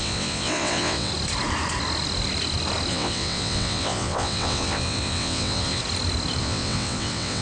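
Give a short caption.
A saddled horse being lunged in circles on grass. There are a few short loud bursts of sound from it.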